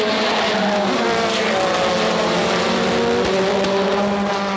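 Formula Two race cars' turbocharged 1.8-litre four-cylinder engines running at speed as a close pack goes through a corner, several engine notes overlapping with their pitches gliding down and up.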